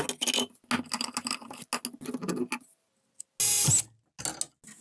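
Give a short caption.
Small metal parts of a Boston pencil sharpener clicking and clinking as they are handled and taken apart.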